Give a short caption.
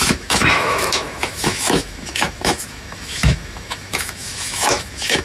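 Tarot deck being shuffled by hand with cards drawn from it: faint, irregular snaps and flicks of card against card.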